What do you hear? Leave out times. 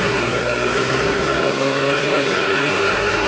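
Motorcycle engine revving. It starts abruptly.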